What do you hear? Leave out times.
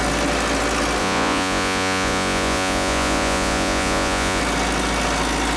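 Hitachi excavator's diesel engine running steadily while it digs and loads soil.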